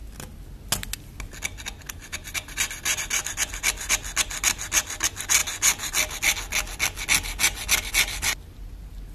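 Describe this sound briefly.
Small steel wire brush scrubbed quickly back and forth over a rusty steel knife blade, scratching off the surface rust, with a few short breaks.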